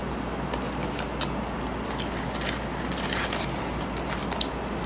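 A person eating French fries: soft chewing and scattered small clicks from handling the food and its paper packaging, over a steady low hum.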